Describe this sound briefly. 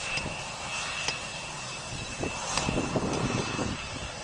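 Bombardier CRJ regional jet's rear-mounted turbofan engines running as it slows on the runway: a steady high whine over an uneven low rumble that swells and fades.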